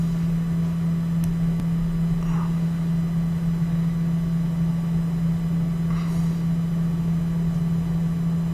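Steady low electrical hum with a background hiss from the recording setup, and a couple of faint clicks.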